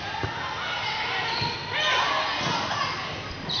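Volleyball being served and played in a large indoor hall: a few sharp hand-on-ball hits over the background chatter of players and spectators.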